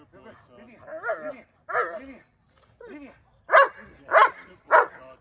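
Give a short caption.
A Doberman barking at a decoy in protection training.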